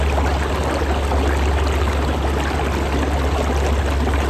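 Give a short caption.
Shallow stream, partly iced over, flowing steadily over rocks: an even rush of water with a steady low rumble underneath.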